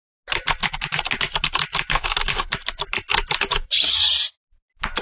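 Rapid typing on a computer keyboard, several keystrokes a second for about three seconds. Then a short, loud burst of hiss, followed by two more clicks.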